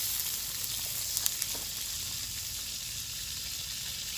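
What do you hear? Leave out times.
Food frying in a pan over a wood fire.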